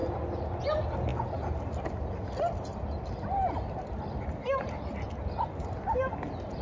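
A dog whining in short, high squeaks that rise and fall, repeating every second or so, with light scuffing footsteps and a low outdoor rumble underneath.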